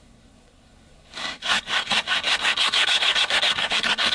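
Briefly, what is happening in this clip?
A hatchet chopping into a green sapling.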